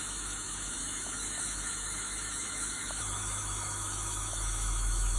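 Dental handpiece grinding leftover bracket adhesive off the teeth after the braces have been removed, a steady high-pitched hiss. A low hum joins about three seconds in and grows louder near the end.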